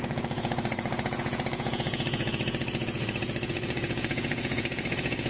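Engine of a small wooden fishing boat running steadily under way, a fast, even pulsing drone that holds an unchanging pitch.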